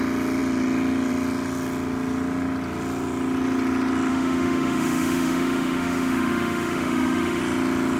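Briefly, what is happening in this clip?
Antique tractor engine running hard at a steady speed under load, pulling a weight-transfer sled.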